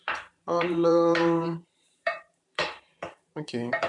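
Wooden spoon stirring a thick chopped-mushroom mixture in a bowl, with short scrapes and knocks against the bowl. About a second in, a person's voice holds one steady note for about a second, louder than the stirring.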